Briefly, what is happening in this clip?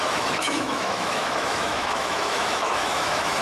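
2 ft narrow-gauge railway carriages rolling, wheels clicking steadily over rail joints and points with brief faint wheel squeal now and then.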